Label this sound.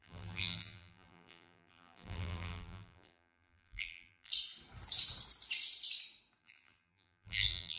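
lovebird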